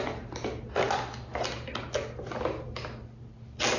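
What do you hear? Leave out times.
The lid and foil safety seal of a plastic tub of powdered pre-workout being worked open and peeled by hand: a string of short scratchy crinkles and taps.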